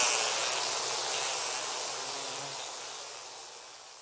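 Outro of a dubstep track, with no beat or bass: a hissing noise wash swells briefly at the start and then fades out steadily.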